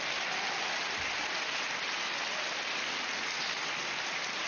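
Large theatre audience applauding, a steady wash of clapping.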